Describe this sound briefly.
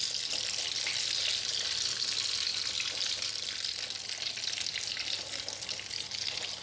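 Egg-coated meatballs deep-frying in hot oil in a wok: a steady sizzle that slowly dies down as the batter sets.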